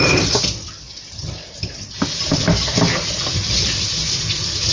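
Kitchen spice containers and a spoon being handled while seasoning fish: a rustle and clatter at the start, then a few light clicks and knocks about two to three seconds in, over a steady hiss.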